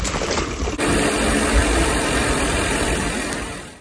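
Wind rumbling on an outdoor microphone, an uneven low haze with no clear tone, changing character at an edit cut about half a second in and fading out at the very end.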